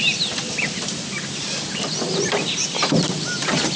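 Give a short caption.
Birds chirping and calling faintly in the background, with a few scattered clicks and knocks.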